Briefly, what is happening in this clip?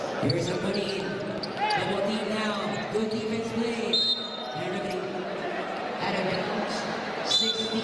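Indoor basketball game: a ball bouncing on the hardwood, a few short high squeaks and shouting voices echoing in a large gym.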